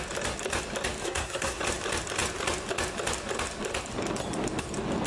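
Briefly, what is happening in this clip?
Little Giant mechanical power hammer running, its ram striking a hot steel bar on the die in a fast, even rhythm of metallic blows.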